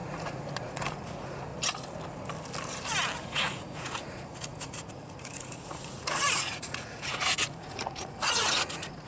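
Sections of a telescopic hand fishing pole scraping as they are pulled out, in several short rasps a second or two apart, over a steady low hum.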